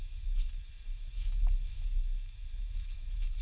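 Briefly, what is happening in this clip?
Footsteps through dry leaf litter and brush: scattered crunches and twig snaps over a steady low rumble.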